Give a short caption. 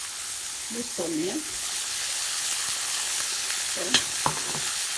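Chopped onions and canned tuna sizzling in oil in a stainless steel frying pan, stirred and scraped with a wooden spoon.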